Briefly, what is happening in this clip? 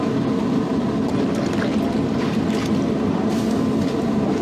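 Steady running and splashing water as an octopus is washed and rubbed by hand, with a few short knocks of handling.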